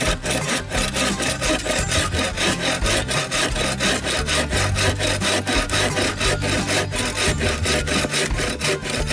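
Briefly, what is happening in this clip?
EKA Combi Saw 21 folding bow saw cross-cutting a branch, in rapid, even back-and-forth strokes of the blade rasping through the wood.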